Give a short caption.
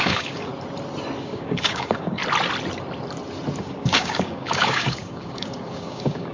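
Rowboat being rowed on wind-chopped lake water: frequent irregular splashes and slaps of water against the hull and oars, some much louder than others.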